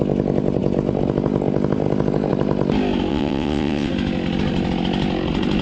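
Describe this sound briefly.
Stihl two-stroke chainsaw running steadily at low speed for most of the time.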